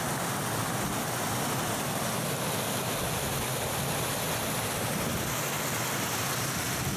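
Water rushing steadily over a low concrete weir and splashing into a shallow stream, with wind buffeting the microphone; the hiss of the water drops slightly near the end.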